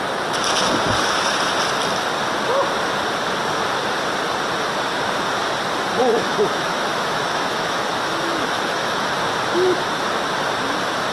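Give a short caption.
Steady rush of a river and small waterfall.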